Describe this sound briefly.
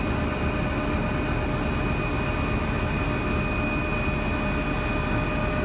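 Helicopter in flight, heard from inside the cabin: a loud, steady drone of engine and rotor, with a constant high whine above it.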